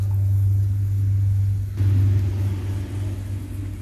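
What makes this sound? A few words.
rumble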